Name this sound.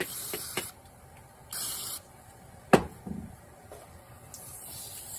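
compressed air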